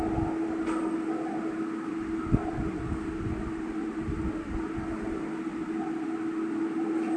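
A steady, even hum with a low rumble beneath it, and one short knock about two and a half seconds in.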